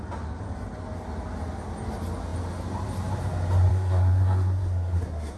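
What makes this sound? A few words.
rumble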